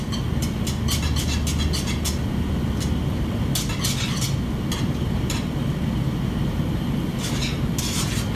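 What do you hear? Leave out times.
A wire whisk clicking and scraping rapidly against the side of a saucepan, whisking butter into hot cream-pie filling until it melts, over a steady low hum.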